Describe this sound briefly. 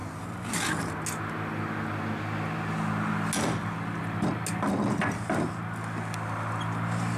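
Hammer striking the back of a hatchet set against a snapping turtle's ribs beside the backbone, cutting through the bones: about a dozen sharp knocks at uneven intervals, some in quick pairs.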